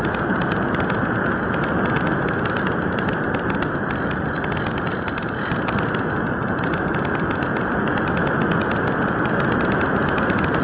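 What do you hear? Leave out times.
In-flight noise of a Pelikan Swift RC electric glider picked up by its onboard keychain camera: a steady, loud rush of air over the airframe, with no breaks or changes.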